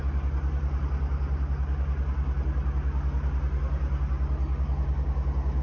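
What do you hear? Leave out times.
Semi truck's diesel engine idling steadily, a low even drone.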